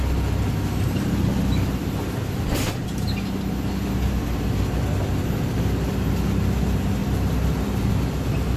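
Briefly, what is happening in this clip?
Pilot boat's engines running steadily under way, a loud, even low drone heard from inside the wheelhouse.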